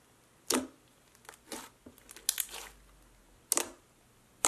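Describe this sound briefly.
Thick pink slime made of clear and white school glue with lotion, pressed, poked and squeezed by hand. It gives irregular short sticky clicks and crackles in runs, with quiet gaps between.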